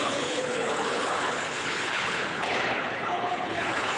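Ice hockey play echoing in a near-empty rink: a steady hiss of skates on ice with players' scattered calls, and one sharp impact about two and a half seconds in.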